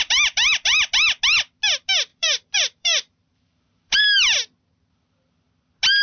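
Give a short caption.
White-browed crakes calling: fast chattering runs of short notes, each rising and falling in pitch, several birds overlapping in a dense chorus. The runs are broken by abrupt silences.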